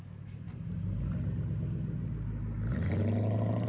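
A 2000 Mercury Grand Marquis's 4.6-litre V8, with a true dual exhaust and Vibrant bottle resonators, pulling away and accelerating. The deep exhaust note swells about a second in and rises in pitch near the end, staying clean rather than loud.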